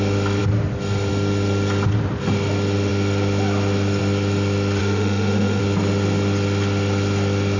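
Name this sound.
electrical hum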